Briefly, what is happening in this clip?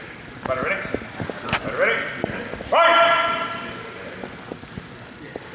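Longswords clashing in a few sharp strikes, each with a short ring, among shouts in a large hall.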